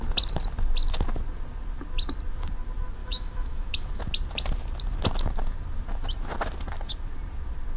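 Baby chick peeping: short high peeps in quick runs that stop near the end, over a steady low hum.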